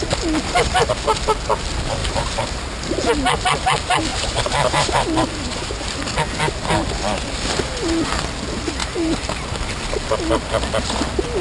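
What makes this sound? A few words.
goose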